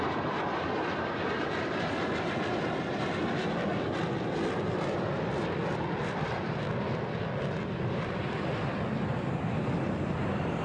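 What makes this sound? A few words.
jet aircraft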